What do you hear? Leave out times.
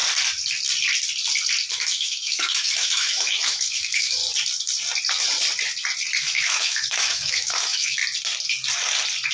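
Hand mixing and squeezing flour with chopped onion and vegetables in a steel bowl: a continuous rustling and scraping of the mixture against the metal, made of many quick strokes.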